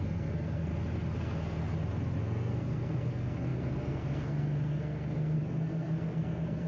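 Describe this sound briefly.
Small utility vehicle's engine running steadily as it drives.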